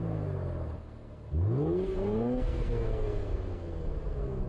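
Infiniti Q50's twin-turbo 3.0-litre V6 (VR30DDTT) heard through a cat-back exhaust with 10-inch sport mufflers. The revs settle back, then a sharp throttle blip comes about a second in. It rises quickly and falls away slowly.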